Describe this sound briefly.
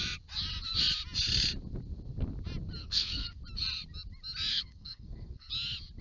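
A group of White-winged Choughs calling at close range.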